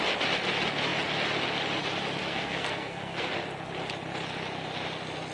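Motorcycle engine running at a steady, even pitch while riding at cruising speed, under a constant rush of wind noise on the microphone.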